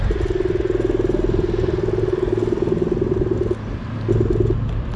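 Wind and road noise from riding an electric scooter, with a low steady hum. Over it a buzzing, steady-pitched tone sounds for about three and a half seconds, stops, and sounds once more briefly about four seconds in.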